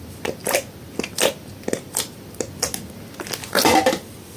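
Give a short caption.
Clear glittery slime with small beads mixed in being kneaded and squeezed by hand, making a rapid run of sticky pops, clicks and crackles.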